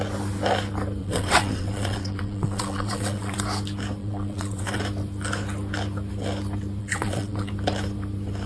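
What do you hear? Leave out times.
A person chewing and crunching food close to the microphone, with scattered sharp clicks and crunches over a steady low hum.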